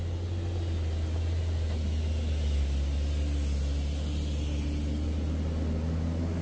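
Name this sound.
truck engine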